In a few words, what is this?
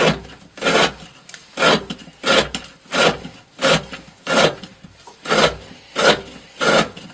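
knife whittling wood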